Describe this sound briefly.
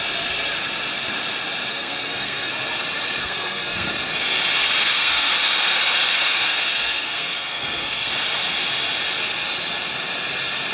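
Steam locomotive 3801, a C38 class Pacific, standing in steam: a steady steam hiss with a whine of steady high tones.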